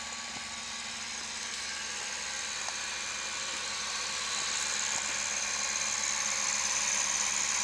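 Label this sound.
milling machine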